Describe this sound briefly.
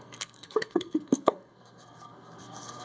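A tin can of condensed cream of mushroom soup being emptied into a cast iron Dutch oven.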